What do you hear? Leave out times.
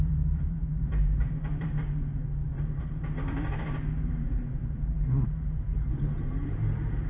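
Jeep Wrangler engine idling steadily while stopped, heard from inside the cab.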